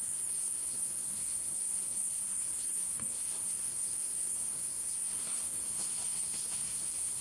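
Insects droning steadily at a high pitch, an unbroken hiss-like chorus, with a faint click about two and a half seconds in.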